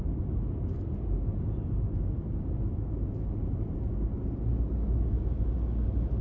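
Steady low rumble of road and engine noise heard from inside a car's cabin while driving at highway speed. The deepest part of the rumble grows a little stronger about four and a half seconds in.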